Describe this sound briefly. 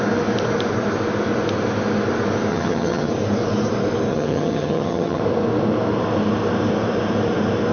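Hot-air rework station blowing steadily, a hum and hiss, while a boost coil is reflowed onto a phone logic board.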